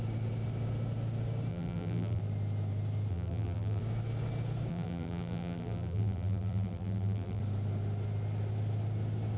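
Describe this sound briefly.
Cab noise inside a 2007 Eldorado National EZ Rider II transit bus.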